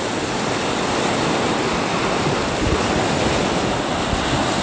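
Small lake waves washing onto a sandy beach, a steady wash of surf with wind rumbling on the microphone.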